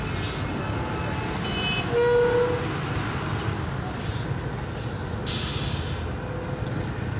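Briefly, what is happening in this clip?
Diesel engines of buses and trucks idling in a stalled traffic jam, a steady low rumble.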